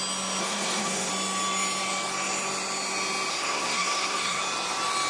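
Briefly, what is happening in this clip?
MX-7203 automatic wood copy shaper running, its high-speed spindle cutters routing the profile of stacked wood blanks: a loud, steady machining noise over a constant hum.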